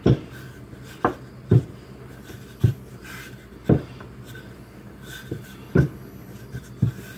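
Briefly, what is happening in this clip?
Wooden rolling pin rolling out pie dough on a floured countertop.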